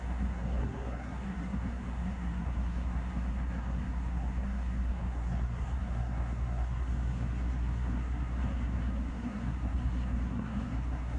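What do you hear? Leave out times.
Heavy equipment's engine idling steadily, a constant low hum.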